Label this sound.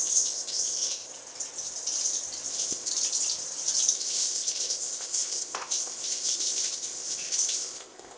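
aquarium water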